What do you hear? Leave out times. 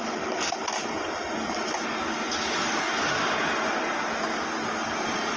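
Steady fabrication-shop background noise.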